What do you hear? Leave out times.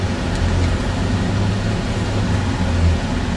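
Steady low rumble inside the cabin of a four-wheel-drive vehicle driving slowly over rough, loose gravel terrain: engine and tyre noise coming through the body.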